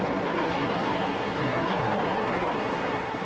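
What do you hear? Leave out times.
Sea surf: waves breaking and washing up the shore.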